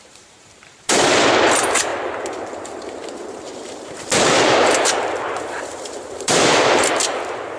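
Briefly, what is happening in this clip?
Three gunshots from hunting guns echoing through woodland.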